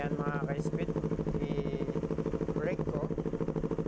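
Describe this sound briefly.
Yamaha R3's parallel-twin engine idling steadily through an SC Project exhaust canister, at an even pitch with no revs.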